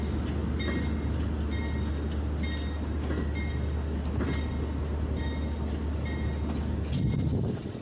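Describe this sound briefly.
Stainless-steel passenger train carriages rolling slowly past: a steady low rumble with occasional clacks of wheels over rail joints.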